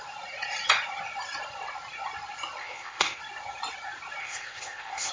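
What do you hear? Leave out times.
Metal putty knife scraping and clinking against a wider knife as wall putty is worked and wiped between the two blades: scattered sharp clinks.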